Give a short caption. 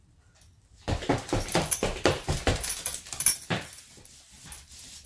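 Small Yorkie-Pomeranian dog playing excitedly.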